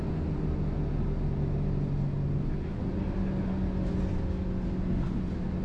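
City bus engine running, heard from inside the passenger cabin: a steady low rumble with a hum that steps up in pitch about halfway through as the bus pulls along.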